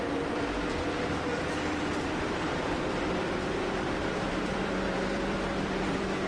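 Scania K310UD double-decker bus under way, heard from inside the lower deck: its DC9 engine and ZF Ecomat automatic driveline drone steadily with road noise. A few whining tones run through it; one drifts slightly lower in pitch, and a lower one comes in about two and a half seconds in.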